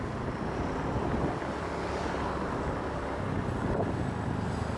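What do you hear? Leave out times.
Wind rushing over the microphone of a moving Honda scooter, over the steady hum of its engine and tyres on the road.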